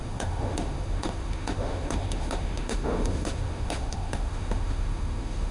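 About a dozen sharp, irregular clicks, two or three a second, from a small red pen or pencil handled in the fingers, stopping about four seconds in. Under them runs a faint, steady low hum.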